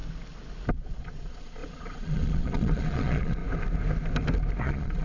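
Surf breaking and rushing around a kayak as it is paddled through the breakers, with wind buffeting the microphone; the rush of water grows louder about two seconds in. A single knock sounds about a second in.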